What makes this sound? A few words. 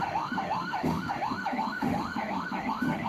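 police siren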